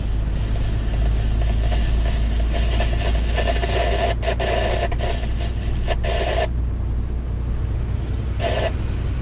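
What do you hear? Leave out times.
Steady low drone of a vehicle's engine and road noise heard from inside the moving vehicle.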